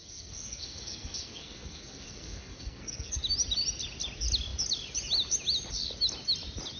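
Woodland songbirds singing: many short, high chirps and whistled down-slurred notes overlapping, growing busier from about two and a half seconds in.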